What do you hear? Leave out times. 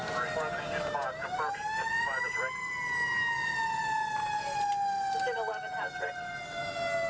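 Fire truck siren wailing over the rig's engine and road noise.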